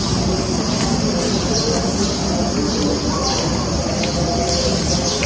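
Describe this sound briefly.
Insects buzzing steadily in a high, even drone, with a few short high chirps scattered through it.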